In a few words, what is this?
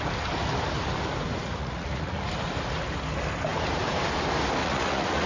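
ocean waves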